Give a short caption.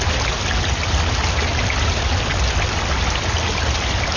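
River water flowing and rippling steadily past the bank, with a steady low rumble underneath.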